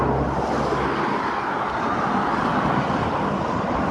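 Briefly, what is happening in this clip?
Steady road traffic noise, with no single event standing out.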